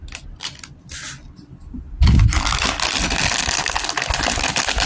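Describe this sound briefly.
A LEGO minifigure blind bag being handled, crinkled and torn open.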